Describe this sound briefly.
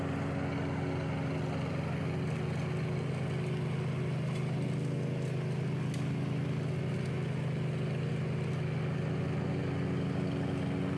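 Gas engine of a Toro 22-inch Recycler all-wheel-drive self-propelled mower running steadily under load while it cuts grass.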